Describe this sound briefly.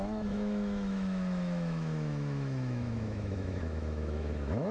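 Sportbike engine revving hard and falling back in long sweeps as the rider lifts into wheelies.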